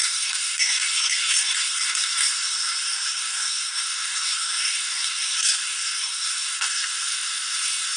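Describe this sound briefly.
Light metallic taps and clinks of a copper cocktail shaker and fine-mesh strainer worked over a coupe glass.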